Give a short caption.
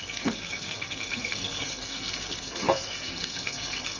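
Food sizzling steadily in hot oil in a pan, with a few short knocks of a utensil against the pan.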